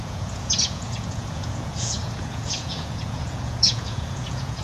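Short, high bird chirps, four or five spaced irregularly, over a steady low rumble.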